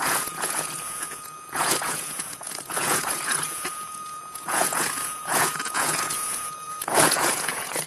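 Underwater: scuba exhaust bubbles rushing past the camera housing in repeated bursts every second or two, over a steady thin whine from the diver propulsion scooter that stops about six and a half seconds in.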